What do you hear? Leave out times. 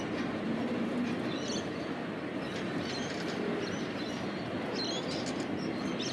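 Container wagons of a freight train rolling slowly past on the rails as it prepares to stop in a passing loop, a steady rumble of wheels and rail. Short bird chirps sound over it.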